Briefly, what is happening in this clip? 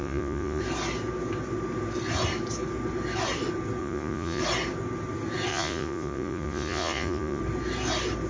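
Magnacut knife blade being stropped on a leather strop loaded with 1-micron diamond compound.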